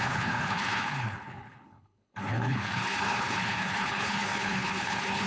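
Electric countertop blender running at full speed, blending fruit and water into juice. About half a second in, its motor winds down and stops; after a short silence it starts again abruptly and runs steadily.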